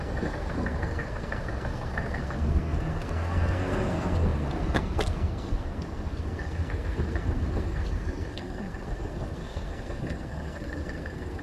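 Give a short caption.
A vehicle engine idling steadily with a low rumble and a steady high-pitched whine.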